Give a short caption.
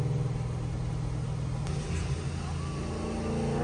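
Supercharged Ford Mustang V8 heard from inside the cabin, running steadily at cruise.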